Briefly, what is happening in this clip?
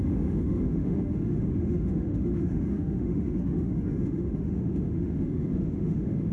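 Boeing 737-900's CFM56-7B jet engines at takeoff power during the takeoff roll, heard inside the cabin over the wing.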